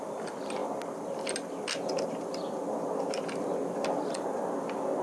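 A handful of small, sharp, irregular clicks and scrapes as a Smith & Wesson M&P40 Compact pistol is handled while its extremely stiff takedown lever is worked down, over a steady background hum.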